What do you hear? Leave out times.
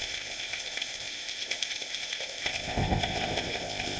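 Scuba diver's regulator underwater.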